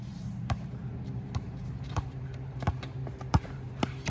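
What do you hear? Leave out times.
Basketball being dribbled on a hard outdoor court.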